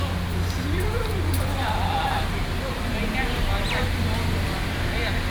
敦親公園, Da'an Dist., Taipei City - in the Park
in the Park, Very hot weather, Bird calls, Traffic noise